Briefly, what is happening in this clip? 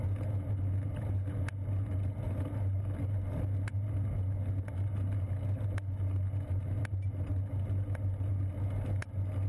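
Steady low rumble of a bicycle ride on a paved path, with tyre and frame vibration and wind buffeting carried through a seat-post-mounted GoPro Hero 2 in its housing.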